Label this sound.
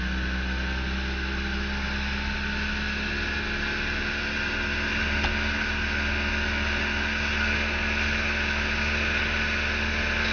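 outboard motor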